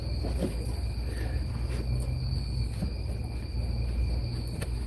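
Steady low background hum with a faint, steady high-pitched tone, and a few faint light clicks as a brake line flare nut is threaded by hand into an ABS module.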